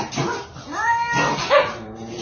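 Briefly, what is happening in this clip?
Cat yowling in long, drawn-out calls that fall in pitch, about five of them with short pauses between. These are the warning yowls of a cat being approached by a puppy.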